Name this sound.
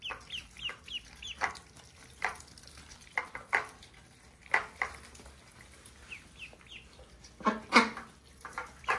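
duckling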